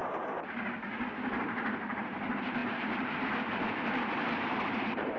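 Great Western 4-6-0 steam locomotive passing at speed with a passenger train: a dense rush of exhaust and running noise with wheel clatter on the rails. The sound changes abruptly about half a second in and again near the end.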